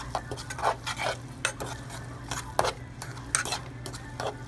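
A utensil stirring cooked instant noodles and their seasoning in a pan, with irregular scrapes and clicks against the pan, over a steady low hum.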